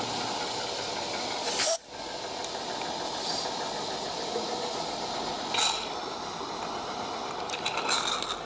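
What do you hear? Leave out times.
A 16mm-scale live-steam locomotive standing with a steady hiss of steam.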